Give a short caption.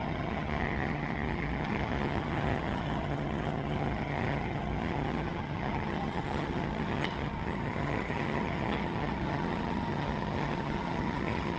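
Go-kart engine running hard, recorded on board the kart, its pitch rising and falling as the throttle opens and closes through the corners.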